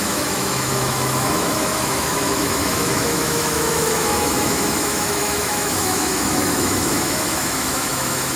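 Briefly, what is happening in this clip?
Steady railway-station din from the Hogwarts Express platform, with train sounds in it.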